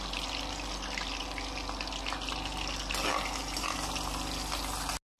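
Sliced onions sizzling in hot palm oil in a frying pan: a steady hiss with many small pops, cut off abruptly about four and a half seconds in.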